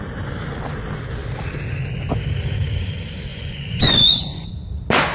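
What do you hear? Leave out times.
A small stick firework rocket.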